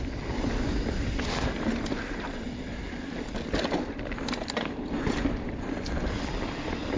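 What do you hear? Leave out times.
Mountain bike rolling along a dirt forest trail: a continuous tyre rumble with the bike rattling over the ground, and sharp knocks over bumps now and then.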